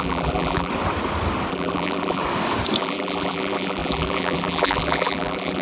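Steady rush of a small stream running over rocks, with a few short clicks and knocks, the sharpest about four and a half seconds in.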